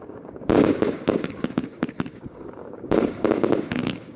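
Consumer firework battery firing: two volleys about two and a half seconds apart. Each is a sudden loud report followed by a quick string of sharp cracks and pops as the shells burst overhead.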